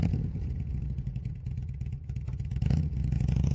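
Motorcycle engine running with a rapid, even firing beat, revved up harder about two and a half seconds in.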